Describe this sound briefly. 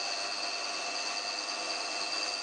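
Homemade tool post grinder running steadily with a high whine, its wheel grinding the 60-degree point of a lathe dead center in light passes while the mini lathe spins the center.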